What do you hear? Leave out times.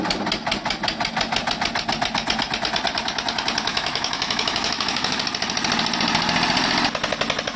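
Eicher diesel tractor engine running hard under a heavy load, with a loud, rapid, even exhaust beat.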